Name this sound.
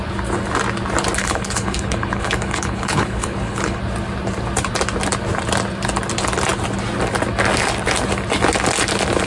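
plastic bag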